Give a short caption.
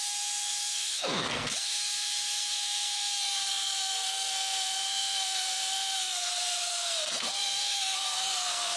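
Gerima SMA 40-P portable electric beveler milling steel plate: a steady motor hum with scattered sharp clicks.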